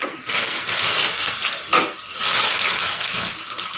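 Plastic sheet crinkling as a flattened urad dal vada is lifted and peeled off a puri press, with one sharp knock about one and a half seconds in.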